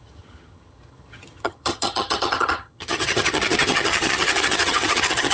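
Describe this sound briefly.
A ball-peen hammer tapping wooden dowels into holes in a wooden frame, in about six short runs of quick, light strikes. Between them come three longer stretches of a hand saw cutting the protruding dowel ends flush, in steady sawing strokes.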